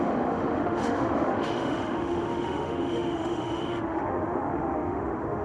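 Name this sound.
jet airliner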